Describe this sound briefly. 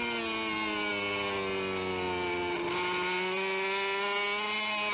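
MotoGP racing motorcycle engine at high revs, its pitch rising and falling with gear changes and throttle through corners, dubbed over the riding footage.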